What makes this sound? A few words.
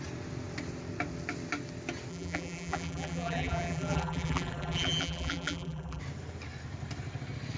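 griddle spatula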